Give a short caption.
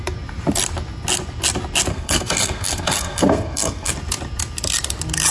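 Hand tools working the small Torx screws of an intake sensor.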